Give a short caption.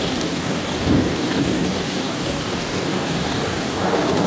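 Steady rain with rumbling thunder during a thunderstorm.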